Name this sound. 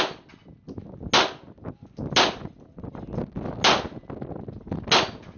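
handgun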